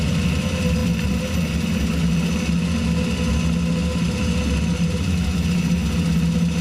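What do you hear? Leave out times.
Allis-Chalmers HD-21 crawler dozer's diesel engine running steadily and loud, heard from the operator's seat as the crawler moves along.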